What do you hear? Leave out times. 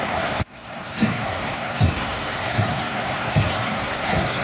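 Water pouring from a row of filter-press outlet taps, many thin streams splashing into a collection tank: a steady splashing hiss.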